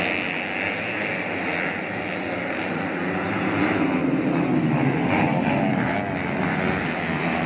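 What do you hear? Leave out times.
A pack of motocross dirt bikes racing together, many engines revving hard over one another in a dense, steady din.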